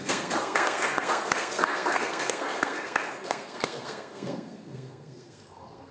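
Audience applauding, a dense patter of many hands clapping that thins and fades out about three and a half to four and a half seconds in.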